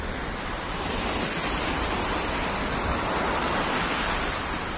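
Small waves breaking and washing onto a pebble beach: a steady surf with no distinct events.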